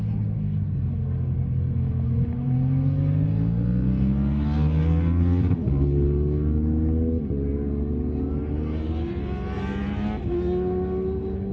Unit 3 Within Snetterton Circuit, W Harling Rd, Norwich, United Kingdom - BSB 2001 ... Superbikes ... warm-up ...
BSB 2001 ... Superbikes ... warm up ... one point stereo mic to minidisk ... commentary ... sort of ...
7 May